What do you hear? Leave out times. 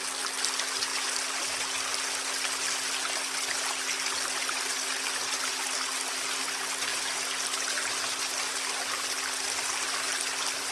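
Subliminal audio track: a steady, even rush like a flowing stream.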